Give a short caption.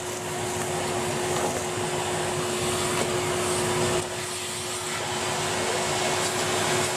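Henry canister vacuum cleaner running steadily: a constant motor hum with one steady tone under a rush of suction air.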